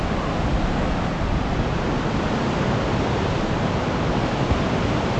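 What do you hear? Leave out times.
Steady, even rushing outdoor noise with a few faint knocks.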